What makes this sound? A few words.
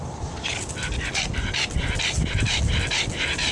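dog panting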